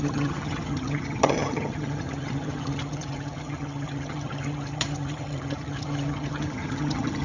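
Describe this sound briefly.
A pot of mutton stew simmering on the stove, bubbling steadily over a constant low hum, with a few sharp knocks.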